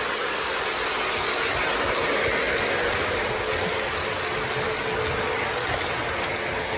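Lionel Legacy Southern 4501 Mikado O-gauge model steam locomotive and its passenger cars running past on the track: a steady rolling rumble with a hum, and light clicking as the wheels cross the rail joints. It is loudest as the locomotive goes by, about one and a half to two and a half seconds in.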